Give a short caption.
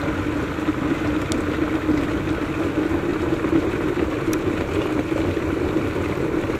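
Kettle boiling.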